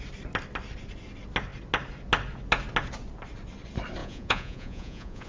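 Chalk writing on a blackboard: a quick, irregular series of short faint strokes and taps as the chalk meets the board.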